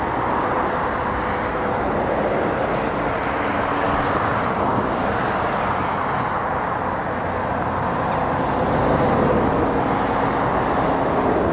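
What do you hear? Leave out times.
Lorries and cars passing on a dual carriageway: steady tyre and engine noise.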